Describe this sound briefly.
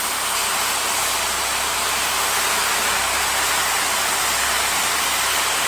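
A steam locomotive standing in steam: a steady, unchanging hiss with a low rumble underneath.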